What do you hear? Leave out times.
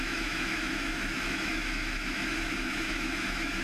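A Van's RV-7's 200 hp Lycoming IO-360 four-cylinder engine and two-blade propeller running steadily in cruise flight, with a steady rush of air over the airframe.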